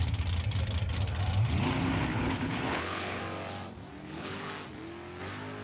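Two drag-race cars, a first-generation Chevrolet Camaro and a Fox-body Ford Mustang, leaving the start line. A deep, loud engine rumble while staged gives way about one and a half seconds in to full-throttle launches. The engines rev up through several gear changes and fade as the cars run down the track.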